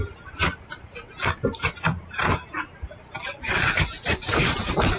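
Pages of a picture book being handled: faint scattered taps and paper rustles, then a longer rustle as a page is turned over in the last second and a half or so.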